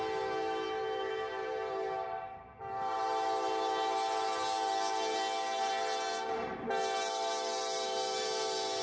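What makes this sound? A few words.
train horn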